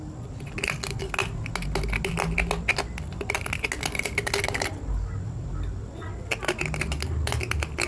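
Broken glass fragments clinking and rattling inside an opened light bulb as its insides are cleared out. The clinks come in two spells of quick sharp clicks, the first starting about half a second in and the second a little past halfway.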